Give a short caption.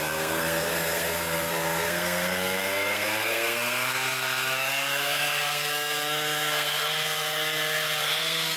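Hitachi CM 75EPB two-stroke petrol cut-off saw, its 350 mm segmented diamond blade cutting sandstone slabs. The engine's pitch rises and dips as the blade works through the stone.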